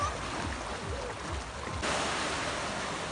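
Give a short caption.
Sea waves washing and breaking over a rocky shore: a steady rush of surf.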